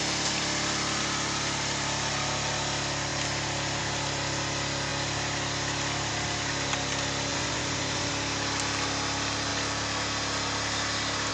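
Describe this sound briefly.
A small water pump running with a steady hum.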